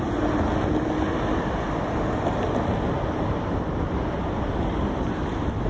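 Wind buffeting the microphone, a steady low rumble over street traffic noise, with a faint hum briefly about half a second in.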